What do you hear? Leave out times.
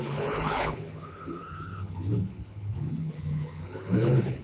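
El Toro Loco monster truck's supercharged V8 engine revving hard in three long loud bursts, rising and falling in pitch as the truck drives and heads for a jump.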